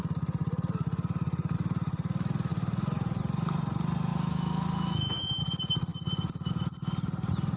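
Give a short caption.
Engine of a moving road vehicle running steadily, with a constant low rumble, likely wind on the microphone.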